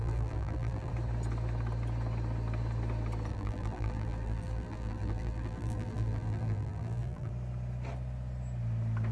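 Heavy diesel engine of earthmoving machinery running steadily under load. It eases off briefly about three quarters of the way through, then comes back up louder near the end.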